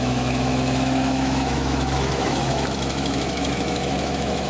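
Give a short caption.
1946 Studebaker M5 pickup's flathead six-cylinder engine running as the truck drives.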